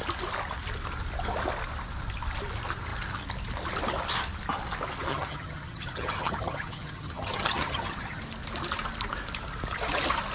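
Water sloshing and trickling in irregular bouts as a person wades into shallow water, with small splashes and clicks, over a steady low rumble of wind on the microphone.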